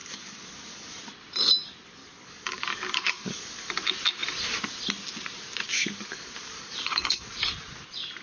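Small metal parts clicking and clinking as a cut steel plate and a cup washer are handled and fitted onto the threaded spindle of a brush trimmer's gearbox head. The light knocks come irregularly, with one short metallic ring about one and a half seconds in.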